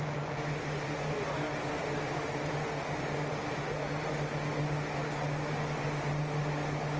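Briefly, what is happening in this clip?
Steady drone of an air-supported sports dome's blower fans.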